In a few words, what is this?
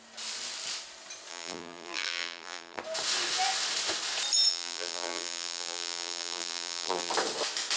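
metal clanking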